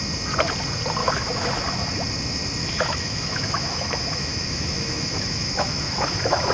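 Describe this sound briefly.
Steady chorus of crickets and other insects.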